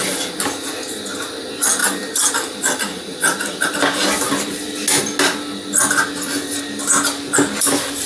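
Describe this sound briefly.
Tailor's scissors snipping through blouse lining fabric, a string of irregular short cuts and clicks.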